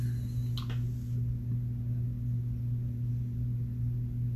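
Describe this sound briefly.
A steady low hum throughout.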